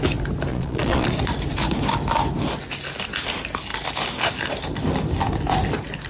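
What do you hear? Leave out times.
Golden retriever gnawing and biting kernels off a piece of corn on the cob held in a hand: faint, scattered crunches and clicks at an uneven pace.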